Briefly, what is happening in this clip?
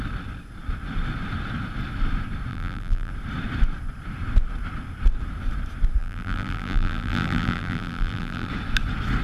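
Wind buffeting the microphone in gusts over the steady hum of a model airplane's motor and propeller.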